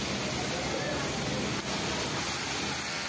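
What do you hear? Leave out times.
Steady mechanical din of industrial sewing machines running on a garment factory floor, among them a Pegasus flatlock machine stitching a T-shirt's bottom hem.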